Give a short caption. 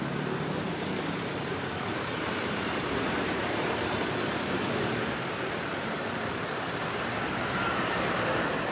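Street traffic noise, steady.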